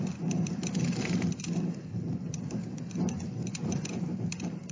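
Car driving on an unsealed dirt road, heard from inside the cabin: a steady rumble of engine and tyres with scattered sharp ticks striking the body and windscreen.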